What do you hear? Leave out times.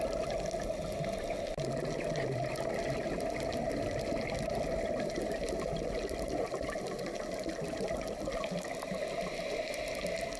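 Underwater noise picked up through a dive camera's housing: a steady, muffled rush of water with many faint clicks over it.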